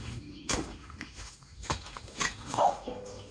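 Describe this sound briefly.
A long steel digging bar striking into soil and the fibrous base of a banana plant, digging out the banana corm.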